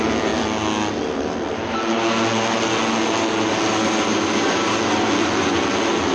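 Racing motorcycles' engines at high revs as a group of bikes passes on the circuit, several engines overlapping with pitch shifting slowly.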